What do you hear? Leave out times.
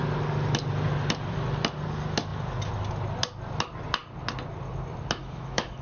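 Hand hammer striking a red-hot steel knife blade on a stake anvil.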